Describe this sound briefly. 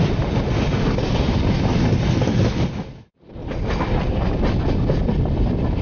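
Moving passenger train heard from on board: wheels rumbling and clattering over the rails at speed.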